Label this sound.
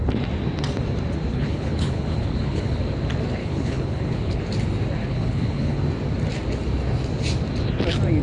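ambient noise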